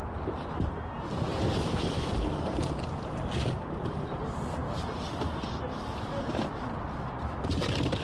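Asian elephants working at giant pumpkins: scattered dull knocks and thuds, with a cluster of louder knocks near the end, over a steady outdoor background.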